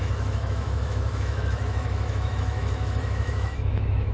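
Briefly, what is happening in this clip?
Engines of 4x4 trucks running under load in deep snow: a steady low rumble.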